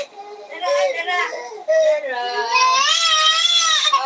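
A toddler crying: short fussy whimpering bursts, then one long high-pitched wail that rises in pitch over the last second or two.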